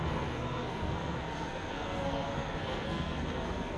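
City street ambience: a steady low rumble of traffic and crowd noise with no distinct events.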